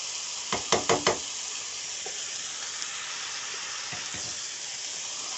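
Metal spoon stirring carrot halwa in a steel pan, with a quick run of scrapes and knocks against the pan about half a second in and a couple of single taps later. Under it, a faint steady sizzle as the freshly added ghee melts into the hot halwa.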